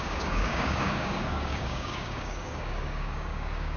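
A school bus running as it drives and slows, its engine a steady low rumble, with high-pitched brake squeals coming and going, mostly in the first half and again near the end.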